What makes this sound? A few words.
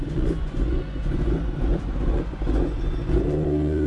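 motorcycle engine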